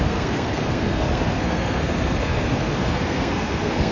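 Steady rush of a creek cascading through boulders.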